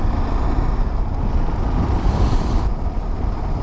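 A new motorcycle ridden slowly in town: a steady low engine and road rumble, its engine kept at low revs for the first-1000-km break-in. A brief hiss rises and fades about two seconds in.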